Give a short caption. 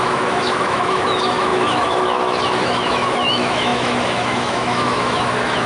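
Many birds chirping in short, quick calls over a steady outdoor background.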